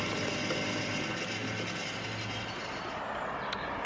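Lavazza coffee vending machine running as it dispenses coffee into a paper cup: a steady motor hum under the rush of the pour. The hum stops about two-thirds of the way through, leaving a steady mechanical noise with a couple of sharp clicks near the end.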